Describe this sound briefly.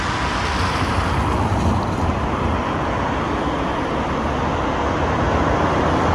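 A car passes close by on the street.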